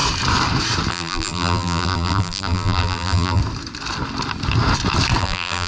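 Irregular knocks and clatter of cordless power tools being picked up and handled, over low rumbling and rustling from a body-worn microphone being brushed by clothing. No saw motor is running.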